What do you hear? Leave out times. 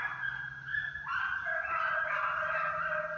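A pack of hunting hounds baying together in full cry while running game, many voices overlapping.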